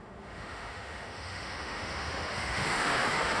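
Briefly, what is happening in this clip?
Small waves washing onto a pebbly Lake Superior shore, with wind on the microphone.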